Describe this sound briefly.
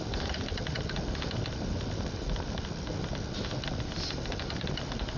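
Riding noise from a city bike in motion: a steady rush of wind and road noise on the phone's microphone, with frequent small rattles and knocks from the bike over the street.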